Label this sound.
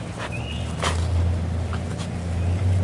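dog digging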